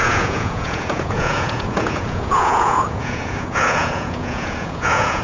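A mountain biker breathing hard on the trail, with a loud breathy exhale about every second and a bit. A few sharp clicks and rattles from the bike on rough ground come through over the steady rumble of riding.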